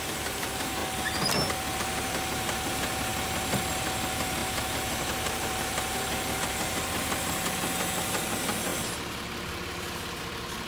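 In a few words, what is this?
truck engine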